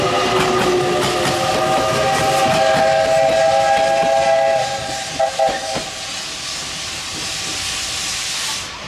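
Steam locomotive whistle blowing one long blast of several steady tones together, then two short toots. Afterwards comes a steady hiss of steam venting from the cylinder drain cocks as the engine runs in, stopping near the end, with rail clatter underneath.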